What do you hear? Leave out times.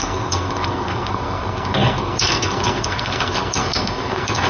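Lard in a frying pan crackling faintly as it heats.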